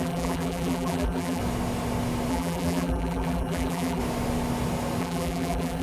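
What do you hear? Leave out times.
Automated TIG welding rig with cold-wire feed and rotary table running during a weld: a steady machine hum with one constant tone.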